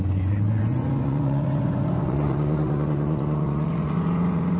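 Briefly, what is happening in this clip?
Drag-racing street car engines run loud at a low idle. They step up to steady raised revs and hold them at the starting line.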